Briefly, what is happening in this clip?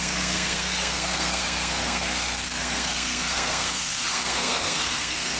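Ferrex petrol pressure washer running steadily: the engine's drone under the hiss of the high-pressure water jet striking a pebble-aggregate floor.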